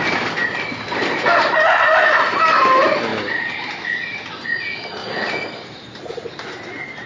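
Doves fluttering and flapping their wings inside a wire aviary, loudest about one and a half seconds in, followed by a few short, high bird chirps.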